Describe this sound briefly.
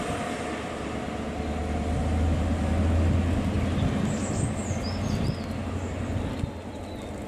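Class 43 HST diesel trains.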